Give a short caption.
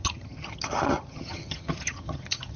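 Close-miked eating of sauced instant fried noodles.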